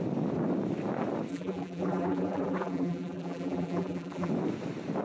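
Wind buffeting the microphone in uneven gusts, swelling and dipping, fading out near the end.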